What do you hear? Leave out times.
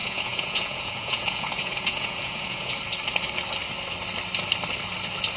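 Steady bubbling, running-water sound with scattered small clicks, slowly growing louder.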